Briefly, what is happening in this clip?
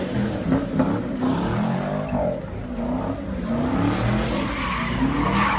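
A car doing burnouts and donuts: its engine revs up and down over and over while the tires squeal on the pavement. Spectators' voices and laughter mix in.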